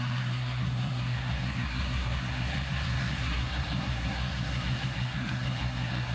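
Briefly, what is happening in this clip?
Komatsu D20A small crawler bulldozer's diesel engine running steadily as the dozer pushes dirt with its blade.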